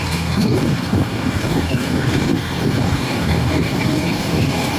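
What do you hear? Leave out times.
Kubota DC-105X rice combine harvester running steadily under load as it cuts rice: a constant engine hum with the threshing machinery going.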